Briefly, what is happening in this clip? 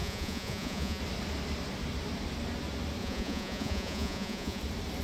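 Steady rumble and hiss inside a moving bus's cabin: the engine and the tyres on a rain-soaked road at speed, with heavy rain on the bus.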